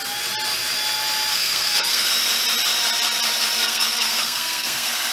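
Craftsman cordless drill running steadily with a whine that spins up at the start, as a small pilot bit bores through drywall and into a wood stud behind it.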